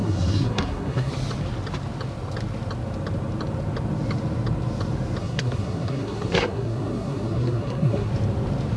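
Car running and rolling slowly, heard from inside the cabin: a steady low rumble of engine and tyres, with scattered light clicks and one sharper knock about six and a half seconds in.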